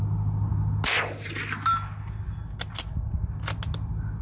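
A suppressed .22 LR rifle fires once about a second in, a short sharp crack. Just under a second later comes a faint ringing ping from the distant steel target being hit. Then two pairs of metallic clicks as the bolt is worked to chamber the next round.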